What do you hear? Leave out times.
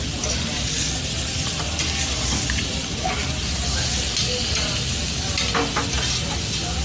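Meat steaks sizzling on a hot grill grate: a steady hiss broken by scattered sharp clicks of metal tongs turning them.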